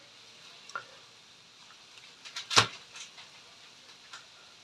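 Light kitchen handling noises: a few faint clicks and one sharp click nearly three seconds in.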